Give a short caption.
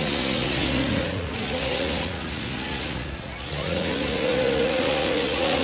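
Tuff truck's engine revving up and down as it drives the dirt course, heard from across the track.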